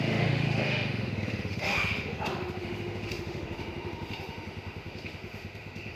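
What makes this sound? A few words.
motorcycle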